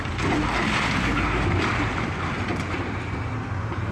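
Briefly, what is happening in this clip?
Komatsu hydraulic excavator's diesel engine running with a steady drone, broken by bursts of crunching and clattering brick as the building is torn down: a sharp crash just after it begins.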